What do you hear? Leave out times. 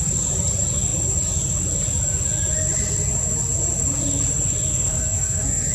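Steady high-pitched insect drone, unbroken throughout.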